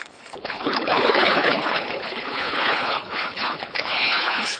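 Shallow river water splashing and sloshing as a released Chinook salmon kicks free of the hands holding it and swims off. The splashing starts about half a second in and dies away near the end.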